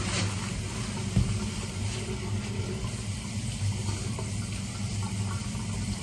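Steady low rumble of a tiled school restroom, with a few light clicks and rustles of paper towels as sneakers are wiped clean.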